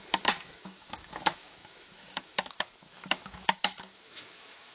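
A camera and its tripod handled and re-aimed close to the microphone: a string of sharp, irregular clicks and knocks, about a dozen over four seconds, that stops near the end.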